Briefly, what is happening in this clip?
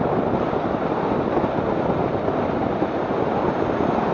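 Car driving at speed.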